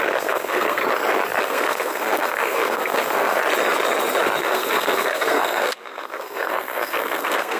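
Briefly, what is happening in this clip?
A horse walking on a dirt and gravel lane, heard from the saddle as a constant crunching, rustling noise.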